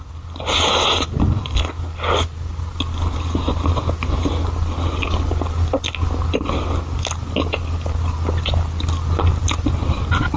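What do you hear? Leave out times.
Close-miked mouth sounds of biting into and chewing a soft strawberry cream bun filled with jam: many small wet clicks and smacks.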